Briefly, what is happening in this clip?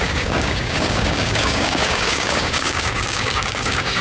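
A dog panting rapidly and steadily, with a few light clicks.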